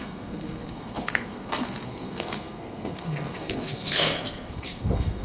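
Footsteps crunching and scraping over debris on a rubble-strewn floor, in irregular crunches and clicks. A louder scrape comes about four seconds in, followed by a few dull thuds.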